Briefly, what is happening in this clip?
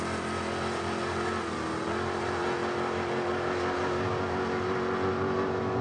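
Drag-racing cars at full throttle on a drag strip.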